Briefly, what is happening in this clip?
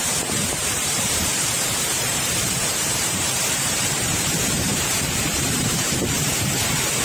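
Heavy rain pouring steadily, with strong wind tossing the coconut palms and a few short low swells.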